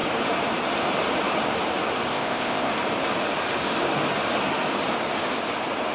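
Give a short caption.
Steady, even rushing of sea water streaming along the hull of a moving ship.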